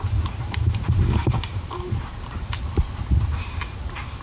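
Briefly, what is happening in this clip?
Handling noise from a hand-held flashlight and phone close to the microphone: irregular clicks and taps over a low rumble.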